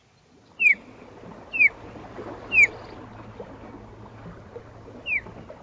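Osprey giving short, sharp whistled calls that slur downward: three about a second apart, then a fourth near the end. Under them is a steady soft wash of shallow water.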